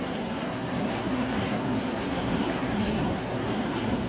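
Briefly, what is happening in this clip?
Steady rush of wind and churning water on a ferry's deck, under a steady low hum from the ship's engines.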